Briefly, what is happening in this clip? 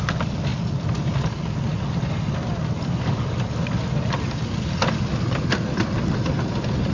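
Miniature ride-on railway train rolling along the track.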